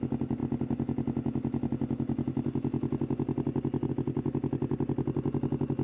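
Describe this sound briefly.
Yamaha MT-25's 250 cc parallel-twin engine running at a steady throttle while riding a gravel track.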